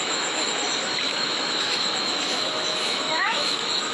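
Insects, crickets or cicadas, droning steadily at a high pitch, with a few short rising calls about three seconds in.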